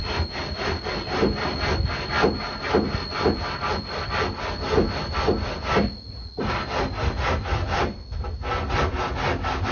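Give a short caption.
Saw cutting through wood in rapid, even strokes.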